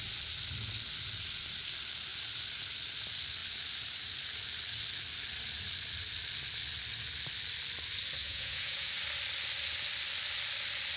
Kelbourne St, Glasgow, UK - Dissolving Multivitamins
Recorded with a MixPre-3 and a pair of DPA 4060s
9 February 2020, 12:35